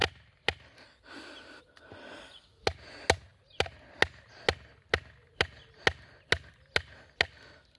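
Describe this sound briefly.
Wooden baton striking the spine of an Albainox fixed-blade knife to split a log round (batoning).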